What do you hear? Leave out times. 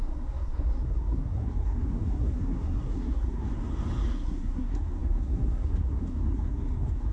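Car engine and tyre noise heard from inside the cabin while driving on a wet road: a steady low rumble with tyre hiss.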